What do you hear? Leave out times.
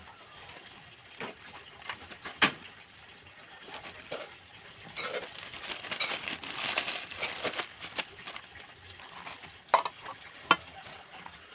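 Scattered clinks and knocks of a spoon against an aluminium pot, with stretches of plastic bag rustling, as food is scooped out and bagged by hand.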